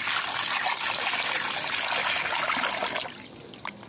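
A stream of running water pouring and splashing into a steel bowl of raw chicken pieces as they are rubbed clean by hand. The pouring stops about three seconds in, leaving only a few faint clicks.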